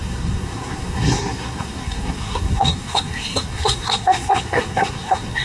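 A quick run of about a dozen short, high animal calls, starting about three seconds in and stopping near the end, with the loudest ones in the middle of the run.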